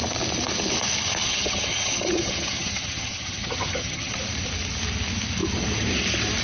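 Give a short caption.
Pork belly and spring onions sizzling as they are stir-fried in oil in a pan, with scattered sharp clicks and scrapes of a metal spoon against the pan.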